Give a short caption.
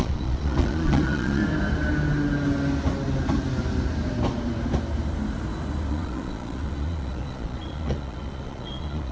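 Train running through a station and slowing.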